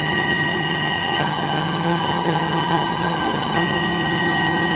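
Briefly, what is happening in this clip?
Small CNC milling machine running steadily on an iPhone logic board, its spindle humming while the stepper-driven axes move in passes.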